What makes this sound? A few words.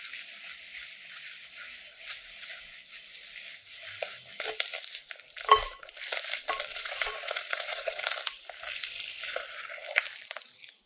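whisk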